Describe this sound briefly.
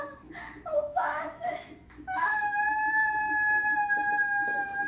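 A woman in labour crying out in pain.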